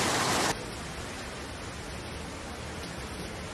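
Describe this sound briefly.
Heavy rain pouring down, a loud, even hiss.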